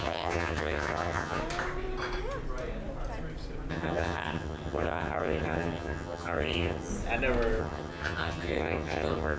Walkabout on the, North Atlantic Ocean. - Walkabout
Recorded on a trans atlantic crossing Southampton-New York while walking from deck 7, the Kings Court self service dining area along to The Corinthian Room, down to the Main Concourse on deck 3 and finally deck 2 outside the computer area. I found walking without making creaking sounds impossible. The double chimes are the lifts. Heard are voices at a quiz in the Golden Lion Pub and part of a recital in The Royal Court Theatre. The final voices are teenagers outside Connexions, a public meeting area with computers.
MixPre 3 with 2 x Beyer Lavaliers.